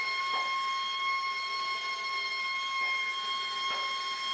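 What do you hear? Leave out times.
A steady high-pitched whistling tone with overtones, unchanging in pitch and level, with a few faint short swishes underneath.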